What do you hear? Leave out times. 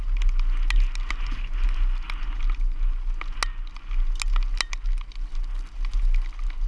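A mountain bike descending a dirt trail, recorded from a camera on the bike: tyres running over loose dirt and gravel, with many sharp irregular rattles and clicks from the bike, over a steady low wind rumble on the microphone.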